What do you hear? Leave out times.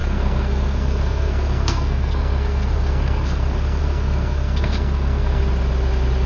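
Diesel excavator engine running steadily while the boom is worked on hydraulics.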